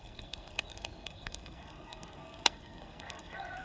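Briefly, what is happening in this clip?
Chickens calling in short clucks, with scattered sharp clicks and a few louder knocks.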